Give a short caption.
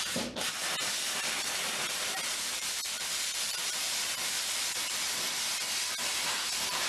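Hypertherm plasma cutter cutting flat sheet steel.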